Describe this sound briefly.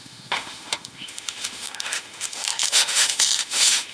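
Rohu fish being cut on a bonti blade.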